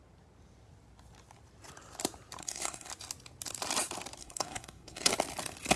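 Foil wrapper of a Topps Chrome baseball card pack being torn open and crinkled by hand, starting about one and a half seconds in and loudest near the end.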